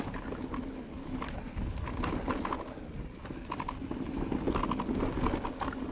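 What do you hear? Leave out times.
Cube Stereo Hybrid 140 electric mountain bike riding fast down a dirt forest trail: knobby tyres rolling over dirt and dry leaves, with the bike and its parts rattling and knocking over bumps.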